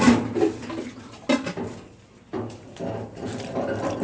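Water poured into a volcanic-stone molcajete and sloshed around while the stone pestle scrapes and knocks against the bowl, rinsing out the ground garlic and spices, in several short bursts.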